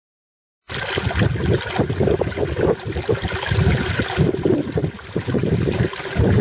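Creek water trickling over rocks, with gusty wind rumbling on the microphone; it starts about a second in, after silence.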